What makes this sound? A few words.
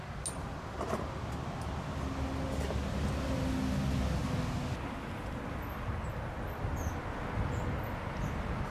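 ambient rumble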